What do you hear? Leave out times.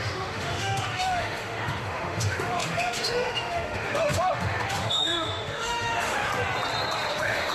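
Basketball game in a reverberant gym: overlapping voices of players and spectators, a basketball bouncing on the hardwood court, and short high squeaks of sneakers on the floor now and then.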